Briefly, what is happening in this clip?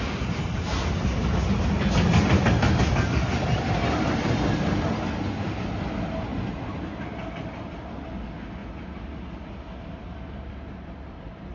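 A train passing by on the tracks: a rumble with wheels clattering over the rail joints.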